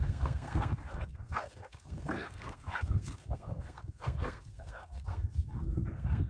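German Shepherd dogs playing together, making irregular short dog noises throughout.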